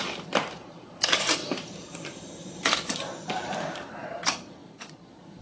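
A scattering of faint, short clicks and light knocks.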